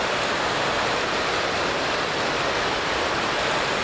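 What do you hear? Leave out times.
Mountain creek rushing steadily over boulders and small cascades.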